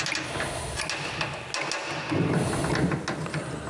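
A truck-rack bed clamp and its bolt being fitted by hand under a pickup bed rail: a scattered series of sharp clicks and knocks, with rubbing and rattling handling noise around the middle.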